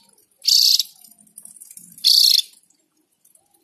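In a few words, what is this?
white-eye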